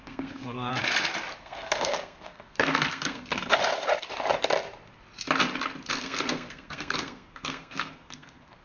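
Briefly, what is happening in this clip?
Smooth river stones clattering into plastic flower pots as they are dropped and arranged by hand, in irregular runs of sharp clacks.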